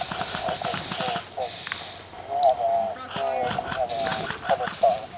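Distant voices calling, too far off to make out, over a quick run of clicks and rustling that starts suddenly.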